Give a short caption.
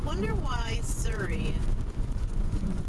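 Steady low rumble of a car's engine and tyres, heard from inside the cabin while driving. Voices come and go over it several times.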